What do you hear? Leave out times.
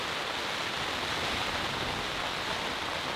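Heavy rain pelting a tent's fabric, a steady dense patter.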